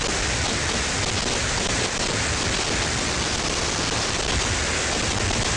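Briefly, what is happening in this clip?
Fireworks firing at very close range: a loud, unbroken barrage of crackling and bangs as fountains and shots spray sparks around the microphone.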